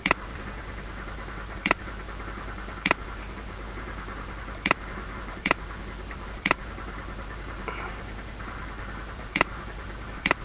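Computer mouse button clicking: eight sharp single clicks at uneven intervals over a faint steady background hiss.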